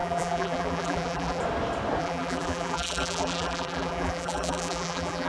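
A consist of diesel locomotives led by a Norfolk Southern SD60E rumbles steadily as it rolls slowly forward, with two short hisses about three and four and a half seconds in.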